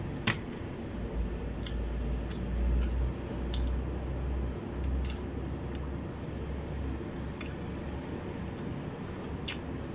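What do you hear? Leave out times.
Scattered crisp crackles and ticks of fried dried fish (daing) being torn apart by hand.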